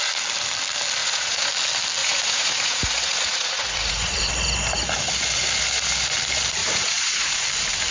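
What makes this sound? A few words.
frying food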